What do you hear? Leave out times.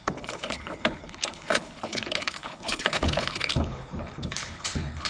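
Link chain rattling and clinking against a metal tube farm gate in many quick, irregular clicks as it is looped around the gate and post and clipped shut.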